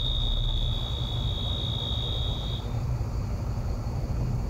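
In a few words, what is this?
tone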